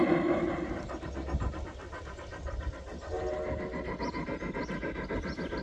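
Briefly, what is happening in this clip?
Large-scale Bachmann K-27 model steam locomotive and freight cars running on garden-railway track.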